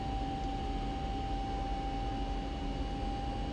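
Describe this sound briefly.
Airbus A320neo jet engines heard from inside the cabin during takeoff and climb-out: a steady, loud roar with a whining tone that sags slightly.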